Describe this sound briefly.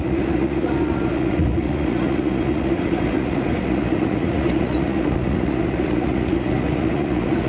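Cabin noise of a Boeing 747-400 taxiing: a steady engine drone at idle thrust over a low, even rumble from the airframe and wheels, with no change in level.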